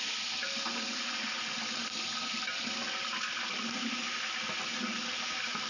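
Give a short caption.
Whole peeled onions sizzling in hot oil in a large pot: a loud, steady hiss of frying.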